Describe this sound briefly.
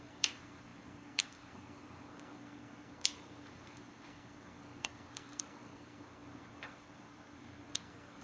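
Lock picking in a five-pin Corbin rim cylinder.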